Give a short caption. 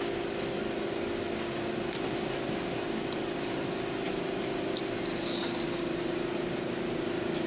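A steady mechanical hum with a constant pitched drone, with a few light clicks and taps scattered through it.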